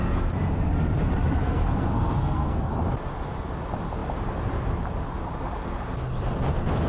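City street traffic noise with a steady low rumble, dropping slightly about two and a half seconds in.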